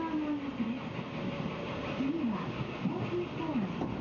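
Seibu Railway electric commuter train running, a steady noise of wheels on rails with no pause. A voice rises and falls over it.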